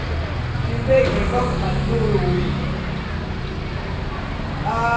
Yuren Rd., Beitou Dist. - Community party
Community party, Intersection, Traffic Noise, Sony PCM D50 + Soundman OKM II
Taipei City, Taiwan, 30 September 2013, 19:23